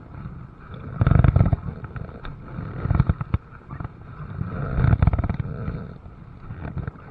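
Kayak paddle strokes in the water, a swish and splash with a low rumble about every two seconds.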